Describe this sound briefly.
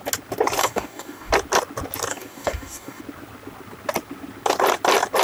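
Fabric being handled and moved under a sewing machine's presser foot.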